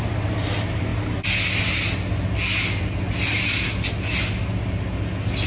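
A steady low hum with several separate bursts of high hiss, the first about a second in.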